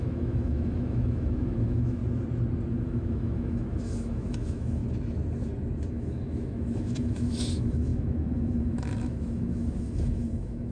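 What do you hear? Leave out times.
Steady engine and road rumble of a car being driven, heard from inside the cabin.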